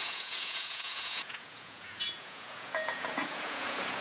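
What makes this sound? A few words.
pouring water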